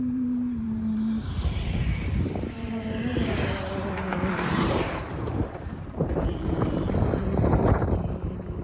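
A motor vehicle passing close on the road, its noise swelling to a peak about five seconds in and then falling away, with wind buffeting the microphone.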